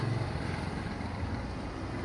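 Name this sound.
motor vehicle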